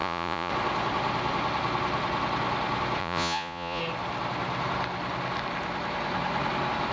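1983 Peterbilt 348 concrete pump truck's diesel engine running steadily as the truck creeps forward, with one short, sharp hiss of the air brakes about halfway through.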